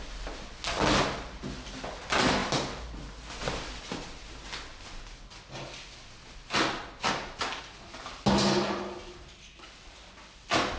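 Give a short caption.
Bubble wrap and plastic film being torn and pulled off by hand, crackling and rustling in quick irregular bursts.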